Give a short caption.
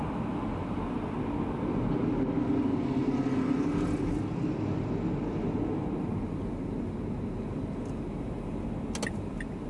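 Steady road and engine noise from inside a car driving along a city road.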